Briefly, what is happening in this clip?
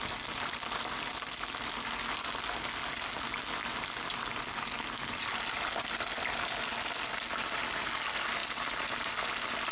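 Aval vadai (flattened-rice fritters) deep-frying in well-heated oil in a pan: a steady crackling sizzle.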